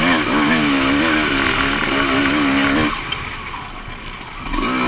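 Honda CR250R two-stroke single-cylinder motocross engine heard from the rider's helmet camera, its pitch rising and falling with the throttle, then dropping off and going quieter a little after three seconds in before picking up to a steady note near the end. Wind rushes over the microphone throughout.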